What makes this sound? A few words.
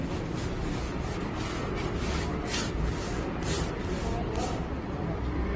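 paintbrush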